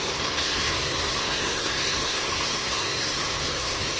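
Ginger-garlic paste and sliced onions frying in hot oil in a metal pot, a steady sizzle as they are stirred with a ladle.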